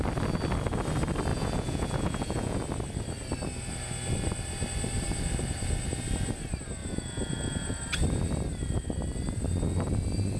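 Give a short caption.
DJI Phantom quadcopter's motors and propellers running at ground level, their whine shifting up and down in pitch.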